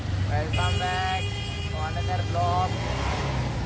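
A vehicle horn sounds once for about a second, a flat high-pitched toot, over the steady low rumble of the engine heard from inside the moving vehicle; voices talk around it.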